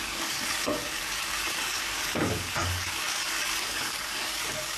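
Diced beef sizzling steadily as it sears in very hot oil in a cast-iron frying pan, stirred with a wooden spoon that knocks against the pan a few times.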